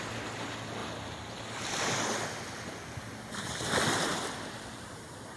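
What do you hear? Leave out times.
Small ocean waves washing onto the beach.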